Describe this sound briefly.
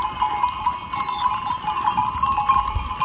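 A flock of sheep on the move, many sheep bells clanking together continuously.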